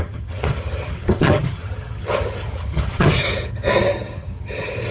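A few dull thumps against a wooden door, the sharpest and loudest about three seconds in, with a man's gasping breaths in between.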